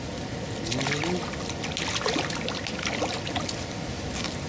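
Water splashing and sloshing as a hooked crucian carp thrashes at the surface while it is drawn in on a pole rod, with two sharp slaps about two and three seconds in.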